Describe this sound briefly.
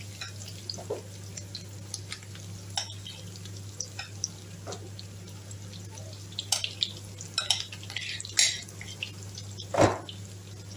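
Ground melon seeds (egusi) frying in palm oil in a stainless steel pot, with scattered crackles and pops, while a metal spoon scrapes and knocks against the pot.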